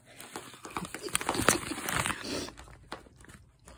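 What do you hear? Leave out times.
Plastic catnip bag crinkling as it is handled and shaken out, on and off.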